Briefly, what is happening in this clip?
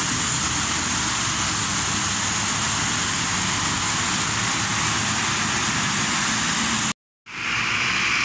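Road traffic with a city bus passing close by, its engine humming low over steady traffic noise.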